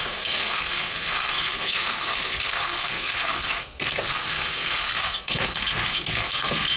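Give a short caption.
Dried corn kernels toasting in a hot metal pot, sizzling steadily as a wooden spoon stirs and scrapes them.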